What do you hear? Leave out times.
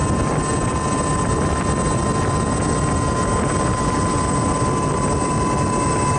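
Quadcopter drone's four electric motors and propellers running steadily while it sits on the ground after landing: an even rushing noise with a steady high whine over it.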